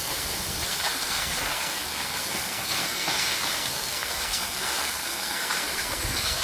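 Steady outdoor hiss with a few faint ticks, and a low wind rumble on the microphone returning about six seconds in.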